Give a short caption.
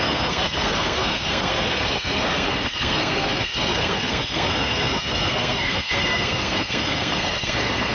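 Handheld angle grinder with its disc cutting through a porcelain tile.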